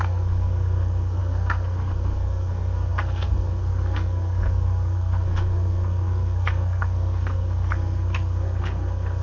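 Eating sounds: scattered small clicks from chewing and from wooden chopsticks picking up slices of boneless pork trotter, over a steady low hum.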